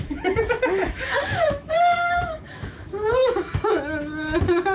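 People laughing and squealing without words as they bat an inflatable beach ball, with a couple of sharp slaps of hands on the ball, one near the start and one near the end.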